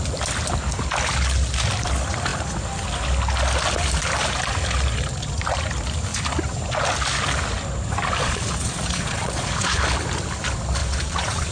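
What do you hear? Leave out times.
Tall marsh grass rustling and swishing against legs and boots, with wet footsteps, as people wade through a waterlogged field; irregular crackles and rustles throughout, with low bumps of wind or handling on the microphone.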